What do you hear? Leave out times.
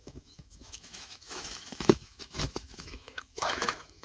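Digging in stony ground: irregular runs of quick scrapes, crunches and clicks, broken by short pauses.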